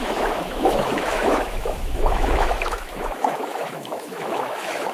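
Lake water lapping at a sandy shore in soft, uneven swells, with a low wind rumble on the microphone that cuts off about three and a half seconds in.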